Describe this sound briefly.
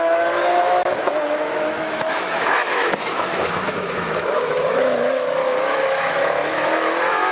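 Hillclimb race cars accelerating hard one after another out of a tight bend, among them a Mitsubishi Lancer Evolution rally car and a BMW M3 race car. Their engines rev up in pitch and drop back at each gear change, several times over, with tyres squealing in the corner.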